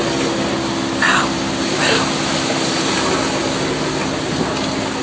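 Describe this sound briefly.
A fishing boat's engine running steadily under way, with wind and water noise.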